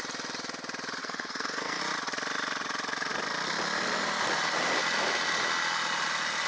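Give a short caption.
Honda CRF250R motocross bike's four-stroke single-cylinder engine heard from the rider's helmet.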